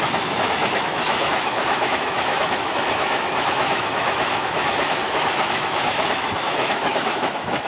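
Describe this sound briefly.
Train running along the track, its wheels clattering steadily over the rail joints.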